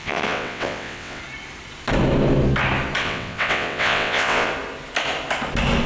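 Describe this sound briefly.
A newly fitted rim door lock being worked by hand: a run of irregular metallic clicks and clacks as its latch and bolt slide, with three heavier thuds from the door.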